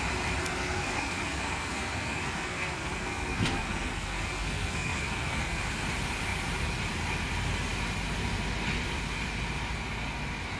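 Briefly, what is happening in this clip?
Passenger coaches rolling past close by, a loud steady rush of wheels on rail.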